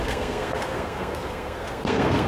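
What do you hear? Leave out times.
Aerial firework shells bursting in sharp bangs, about five of them, each fading away in a long rumbling echo, with small crackling pops in between.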